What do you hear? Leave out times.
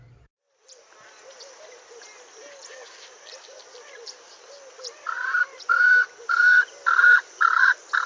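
Swainson's spurfowl calling its territorial call.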